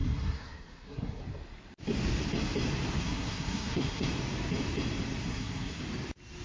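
A train running past, its wheels clanking irregularly over the rail joints, heard in short pieces with two abrupt cuts.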